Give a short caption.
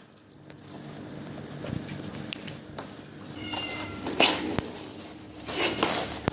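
Kittens at play right at the microphone.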